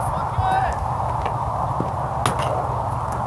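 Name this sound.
ambience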